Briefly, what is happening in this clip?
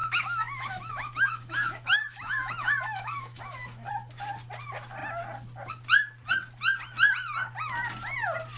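A litter of three-week-old Australian Shepherd puppies crying, whimpering and yipping: many short, high cries overlapping one another, in louder spells, over a steady low hum.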